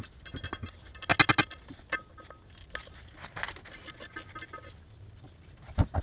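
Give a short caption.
Socket ratchet clicking in short bursts of quick strokes while loosening the driveshaft bolts on a 2000 GMC Jimmy.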